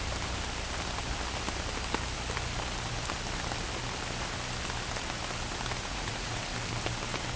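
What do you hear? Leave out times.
Steady rain falling: an even hiss with scattered faint ticks of drops.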